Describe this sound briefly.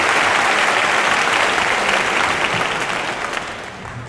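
Concert-hall audience applauding as the soloist comes on stage and bows.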